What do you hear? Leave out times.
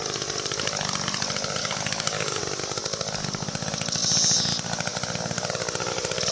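Chainsaw engine revving hard, its pitch rising and falling over and over with several louder high-revving peaks.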